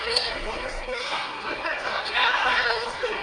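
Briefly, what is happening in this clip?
Basketball being dribbled on a hardwood gym floor, with sneakers squeaking and players' and spectators' voices echoing in the gym.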